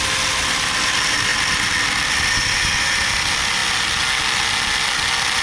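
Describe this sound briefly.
Angle grinder with a cutting disc slicing through a motorcycle's metal underbelly exhaust: a steady high motor whine over a harsh grinding hiss as the disc cuts.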